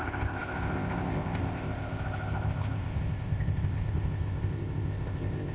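An engine running steadily with a low, even hum that gets a little louder about half a second in.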